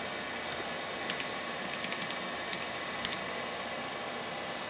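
Makino S56 machining center's spindle running steadily at a set speed with no cutting: a steady high-pitched whine over a background hum, with a few faint ticks.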